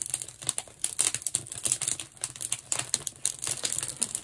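Wood fire burning split oak sticks in a wood-fired salt-glaze kiln: dense, irregular crackling over a low steady rumble.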